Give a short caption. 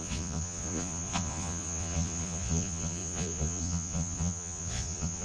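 Insects calling in one steady, unbroken high-pitched tone, over a low rumble with a few faint clicks.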